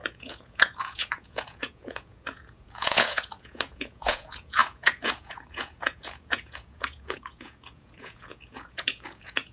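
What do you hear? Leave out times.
Close-up eating sounds of fried chicken wings being torn apart, bitten and chewed: many irregular crisp crunches and wet mouth clicks.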